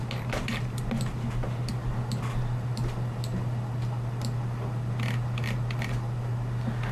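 Irregular light clicks of a computer mouse and keyboard, roughly every half second, over a steady low hum.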